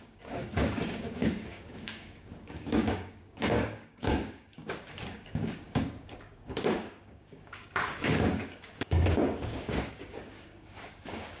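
Large cardboard box being cut open with a knife and its flaps pulled apart: irregular scraping, ripping and knocking of cardboard.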